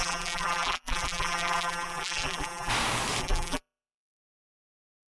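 Steady workshop room noise with a low hum and a few faint knocks, broken by a brief dropout about half a second in, then cutting out to dead silence about three and a half seconds in.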